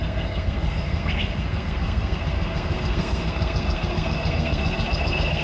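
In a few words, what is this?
truck engine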